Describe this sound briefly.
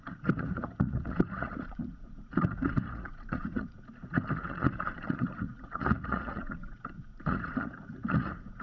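Sea water lapping against the hull of a drifting kayak: a constant, irregular patter of small splashes and slaps close to the microphone.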